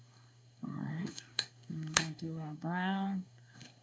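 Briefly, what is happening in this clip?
Felt-tip marker caps clicking a few times as pens are swapped, over a steady low electrical hum.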